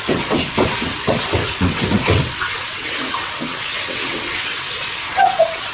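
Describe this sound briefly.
Water running steadily from a tap while hands are washed under it.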